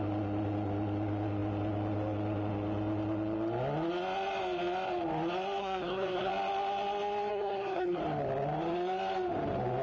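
A vehicle engine running at a steady, even pitch, then revving up about three and a half seconds in and holding the higher revs, with the pitch dropping and climbing back a few times near the end.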